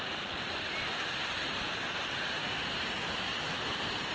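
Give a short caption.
Ocean water sloshing and lapping around a GoPro held at water level, with wind on the microphone.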